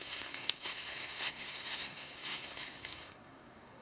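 Packaging crinkling and rustling as it is handled by hand, a run of short rustles with a few sharper crackles that stops a little after three seconds.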